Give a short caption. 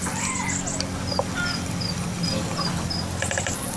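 Chickens clucking.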